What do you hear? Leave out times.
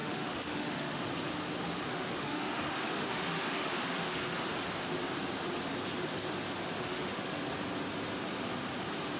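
Steady machinery noise of a running plastic pipe extrusion line: extruder drive motor and gearbox, barrel cooling blowers, and water-cooled pipe take-off, an even hiss with a faint hum underneath.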